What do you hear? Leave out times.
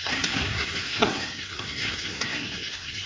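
Koi fish curry in oil sizzling and bubbling in a hot kadai with the lid off, a steady hiss, with a few sharp scrapes and knocks of a spatula loosening masala stuck to the pan.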